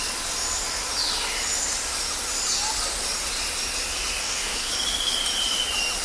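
Small birds calling in the background: thin whistles and high chirps, with a falling sweep about a second in and a long whistle that rises and falls near the end, over a steady low rumble.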